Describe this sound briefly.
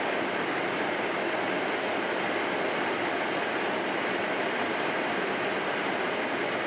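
Steady cockpit noise of an Embraer Phenom 100 light jet in its climb: the twin Pratt & Whitney PW617F turbofans running under a constant rush of air, with a faint high whine held steady throughout.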